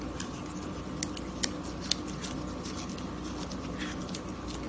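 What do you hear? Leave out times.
Long-haired cat biting and chewing a raw salad leaf: quiet crisp crunching.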